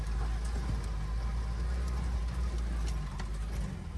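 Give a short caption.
UAZ off-road vehicle driving over a rough, rocky mountain track, heard from inside the cabin: a loud, steady rumble of engine and road, with occasional sharp knocks and rattles from the bumps.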